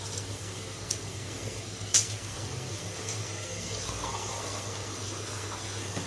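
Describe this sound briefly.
Pots of leafy curry and rasam heating on a gas stove, with the steady hiss of the burners and the simmering pots.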